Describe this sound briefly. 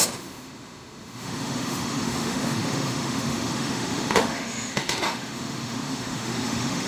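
A few sharp knocks on a plastic cutting board during knife work on salmon.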